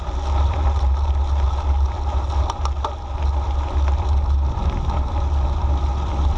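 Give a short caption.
Wind rushing over the microphone of a camera on a mountain bike ridden fast along a gravel path, with tyre noise and a few sharp knocks as the bike rattles over bumps.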